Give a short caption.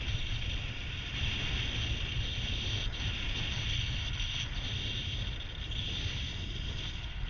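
Steady hiss of snow sliding under a rider's skis or board on a fast downhill run, with wind buffeting the microphone as a low rumble underneath.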